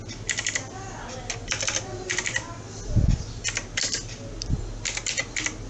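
Computer keyboard being typed on: faint groups of a few quick key clicks, with short pauses between the groups.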